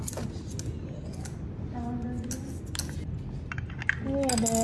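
Scattered light clicks and clatter of plastic children's tableware and utensils being handled on a counter, with a child's short vocal sounds about two seconds in and again near the end.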